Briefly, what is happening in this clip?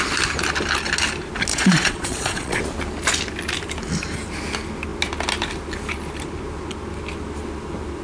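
Hard plastic Plarail toy train cars clicking and knocking as they are handled and set side by side.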